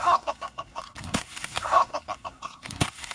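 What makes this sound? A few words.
ice pack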